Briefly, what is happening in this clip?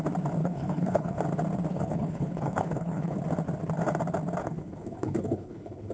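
ATV engine running as it tows a homemade tandem-axle trailer over rough, muddy ground.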